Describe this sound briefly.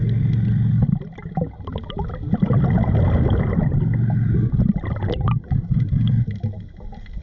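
Scuba diver breathing through a regulator fed by a Blu3 Nomad surface-air system, heard underwater.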